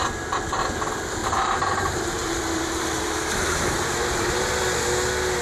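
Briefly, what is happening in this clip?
Case IH Quadtrac 600 tracked tractor's diesel engine running under load as the tractor pushes soil with a front dozer blade.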